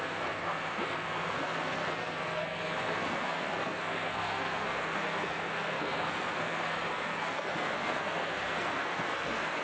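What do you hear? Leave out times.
Steady rush of water and wind over the low steady hum of a motorboat engine, heard from aboard the boat as it moves across the lake.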